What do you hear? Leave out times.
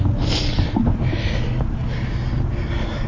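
A 5-inch FPV freestyle quadcopter (AstroX X5 frame, Ethix Silk V2 motors) flying close past the pilot, heard through wind and propeller wash on its onboard camera. A steady low rumble carries several breathy rushes of hiss that come and go.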